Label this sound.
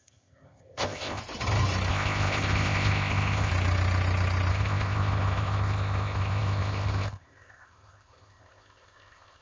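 backhoe engine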